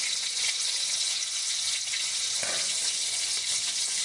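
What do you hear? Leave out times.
Whole bhangon fish frying in hot oil.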